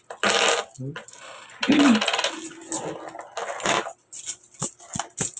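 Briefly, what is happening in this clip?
Metal coins clinking and clicking as they are slid across a tabletop and stacked by hand.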